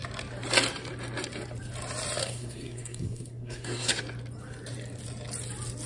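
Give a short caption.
Crispy fried onions rustling and crunching as they are crumbled by hand and shaken from a plastic tub onto a casserole.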